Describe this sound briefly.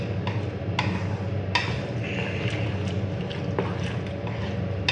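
Wooden spatula stirring diced vegetables in a cream and cheese sauce in a nonstick frying pan: irregular scrapes and knocks against the pan over a steady low hum.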